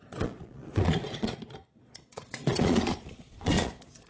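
Metal parts of a flat-pack tyre stand clanking and rattling against each other as they are handled out of the box, in several bursts, the loudest knock near the end.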